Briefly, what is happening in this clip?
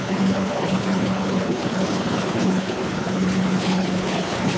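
Outboard motors on passing center-console boats running at speed, a steady drone over the rush of hulls and spray through choppy waves, with wind on the microphone.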